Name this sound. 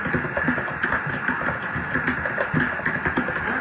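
clicks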